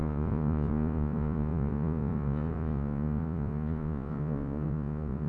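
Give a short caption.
Inside the cabin of a ZVW30 Toyota Prius race car at speed: its 2ZR-FXE 1.8-litre four-cylinder engine running steadily under road and wind noise.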